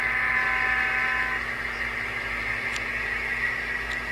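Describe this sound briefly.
A model train running away along the layout, its motor whine slowly fading.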